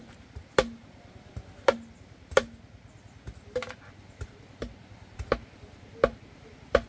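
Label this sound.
chopping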